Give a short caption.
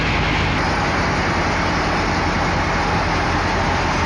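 Large sawmill band saw running and cutting through a log: a loud, steady machine noise with a strong high hiss.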